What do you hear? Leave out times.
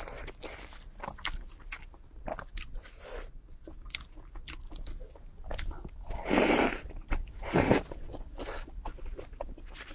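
Close-miked eating.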